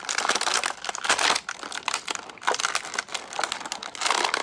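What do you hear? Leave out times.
Clear plastic toy packaging crinkling and crackling continuously as hands work a toy out of it.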